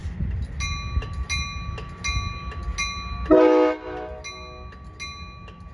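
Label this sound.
train horn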